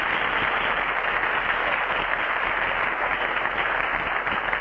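Studio audience applauding steadily for a guest's entrance.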